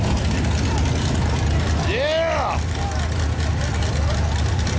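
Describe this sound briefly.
Big-engined lifted mud trucks running loud and steady.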